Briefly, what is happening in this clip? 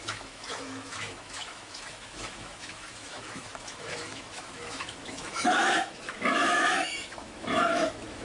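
Domestic pigs snuffling and chewing as they feed on cassava peelings, with many short wet clicks and smacks.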